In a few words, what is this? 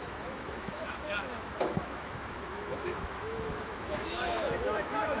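football match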